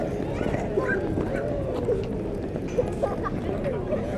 Maastricht, Pays-Bas - Children playing with bubbles
A street artist produces a colossal amount of bubbles. A swarm of children is trying to catch it. Some have full of dishwasher soap on their hair !
Maastricht, Netherlands, 20 October 2018, 15:30